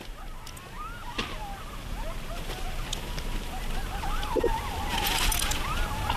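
Distant coyotes howling and yipping, many wavering cries overlapping, growing louder toward the end.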